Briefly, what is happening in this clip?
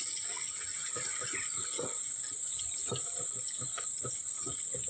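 A steady, high-pitched insect drone runs throughout. Over it come irregular short clicks, knocks and rustles as a long wooden pole with a plastic basin at its tip is pushed through tree branches and leaves, working the basin up against a weaver-ant nest to harvest kroto.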